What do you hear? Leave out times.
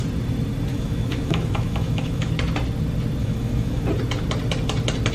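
Light, quick tapping of makeup being patted onto the face with fingertips and a cushion-compact puff.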